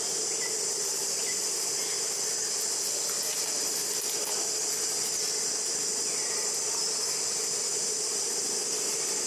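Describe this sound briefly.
Steady, high-pitched chorus of insects trilling, with a fainter steady lower hum beneath.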